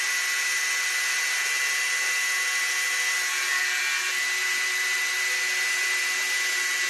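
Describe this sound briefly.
Electric pressure washer running: its motor and pump give a steady whine over the hiss of the water jet.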